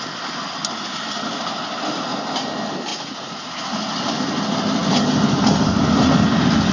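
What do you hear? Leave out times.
Diesel freight train approaching slowly.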